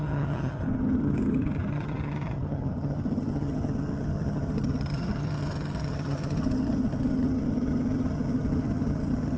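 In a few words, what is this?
dirt bike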